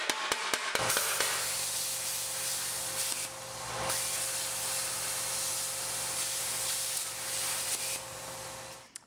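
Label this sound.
hammer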